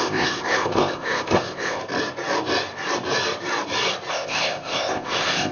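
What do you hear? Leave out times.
A Japanese saw rasp filing a sapele tiller blank by hand, rounding it over with rasping strokes in a quick, steady rhythm.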